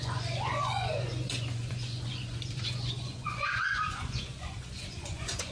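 A low steady hum that stops about three seconds in, with short bird calls and a few sharp clicks.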